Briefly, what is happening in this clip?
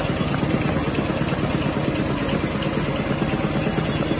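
Z-fold hand towel tissue folding machine running steadily: a continuous fast mechanical clatter over a strong low hum as its rolls fold and stack the paper towels.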